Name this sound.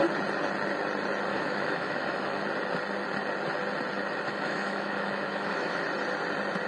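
radio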